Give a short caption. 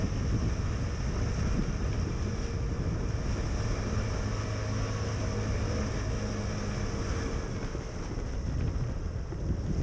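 Riding over wet cobblestones.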